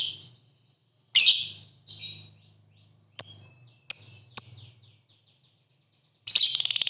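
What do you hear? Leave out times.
Fischer's lovebird singing: two long, unbroken, rapid chattering trills (ngekek).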